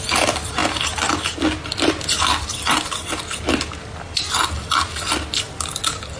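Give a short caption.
Hard clear ice cubes bitten and crunched between the teeth close to the microphone, a rapid run of sharp cracks and crunches, with cubes clinking against each other as they are picked from a plastic bag of ice. A faint low hum runs underneath.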